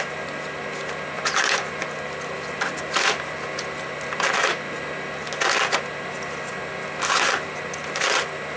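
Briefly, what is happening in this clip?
Layers of a custom 3x3x2 Rubik-type puzzle with ABS plastic parts being turned by hand.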